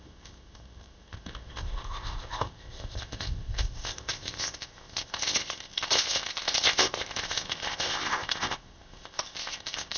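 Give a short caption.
Foil Yu-Gi-Oh! booster pack wrapper being torn open by hand and crinkled, in bursts of crackling, with a few dull bumps from handling.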